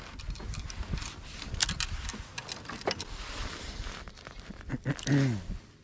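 Fishing rods and reels being handled on a kayak: a run of clicks, knocks and rubbing. A short sound that falls in pitch comes about five seconds in and is the loudest.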